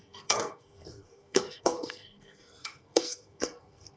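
A spoon stirring thick strained yogurt into grated beetroot in a stainless steel bowl, with irregular knocks and scrapes of the spoon against the bowl's metal side, about half a dozen sharp clinks.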